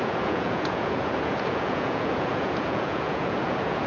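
Steady rushing of river water, an even hiss with no change in level, with a couple of faint, short ticks.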